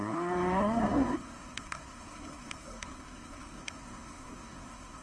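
A sheep bleating once, a loud call of about a second that rises in pitch. A few short sharp ticks follow.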